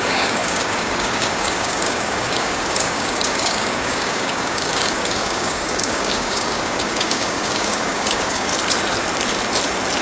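A steady, even hiss with faint scattered clicks.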